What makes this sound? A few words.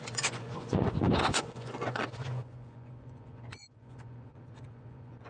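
wrench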